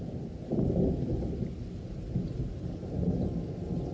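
Thunder rumbling low over heavy rain, swelling suddenly into a louder peal about a second in and rolling on unevenly.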